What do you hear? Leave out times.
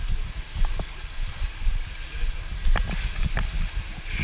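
Pool water lapping and knocking against a camera held at the water surface: a steady low rumble with scattered sharp clicks.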